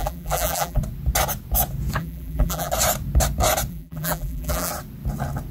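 Permanent marker writing on paper: a quick run of short, faint strokes with brief pauses between them.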